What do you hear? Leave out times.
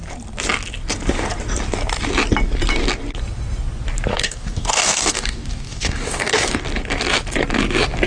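A person biting and chewing breaded fried fish and shrimp.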